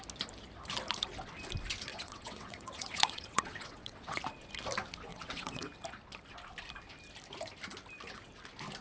Kitchener Road, Takapuna, Auckland, New Zealand - pupuke wharf water
Water interacting with wharf on Lake Pupuke